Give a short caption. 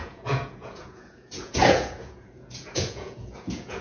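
A large black dog vocalizing in a string of irregular whines and yelps.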